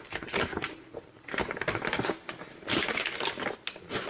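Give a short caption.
Paper rustling and crinkling as a folded instruction manual is handled and its pages opened out, in irregular bursts with short pauses.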